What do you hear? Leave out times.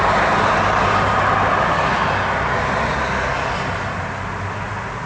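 Passing traffic.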